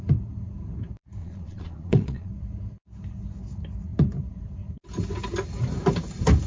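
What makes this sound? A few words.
gas stove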